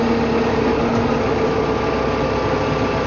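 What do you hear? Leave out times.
Kubota M4 tractor's diesel engine running steadily as the front loader hydraulics raise and tilt the bucket, with a steady whine over the engine's rumble.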